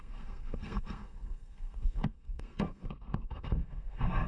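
Several sharp knocks against a kayak's hull, bunched in the middle, with soft water sloshing between them.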